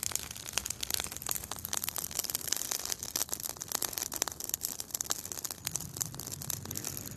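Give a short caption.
Cow testicles grilling on a wire rack over an open wood fire: fire crackling and meat sizzling, with a dense, irregular run of small pops.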